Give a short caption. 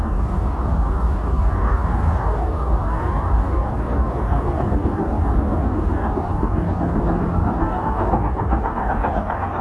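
Steam locomotive hauling a train and working hard as it approaches, with a steady heavy rumble of exhaust and running noise.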